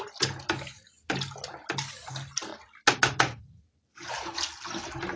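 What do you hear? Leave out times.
All-grain mash in a fermenter being stirred vigorously: the liquid sloshing and churning.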